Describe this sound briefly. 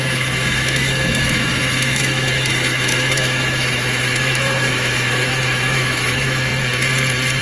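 Automatic wire-fed welding machine arc-welding a rod end onto a hydraulic cylinder rod: a steady buzzing hiss of the arc with a machine whine.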